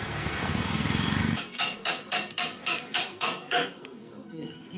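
Small hammer striking a wood-carving chisel into a wooden block: about eight sharp blows at roughly four a second, each with a short metallic ring, starting about one and a half seconds in.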